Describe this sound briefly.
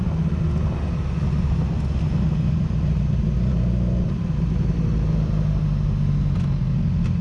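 Sport motorcycle engine running under the rider with wind rush, its note falling slowly as the bike slows in traffic.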